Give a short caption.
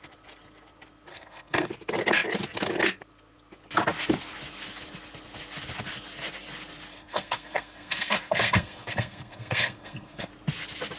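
Kitchen clean-up sounds: a cloth rubbing over a glass-ceramic hob with scattered knocks over a faint steady hum.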